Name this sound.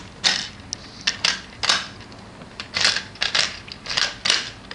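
toy game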